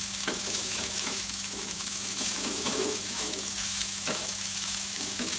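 Minced chicken sizzling in a nonstick frying pan over a high flame, while a flat metal spatula stirs through it and scrapes the pan several times to mix in the spice powders.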